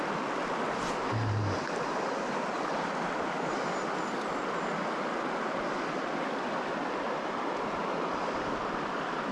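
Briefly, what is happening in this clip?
Steady rushing of a mountain brook's flowing water, even throughout.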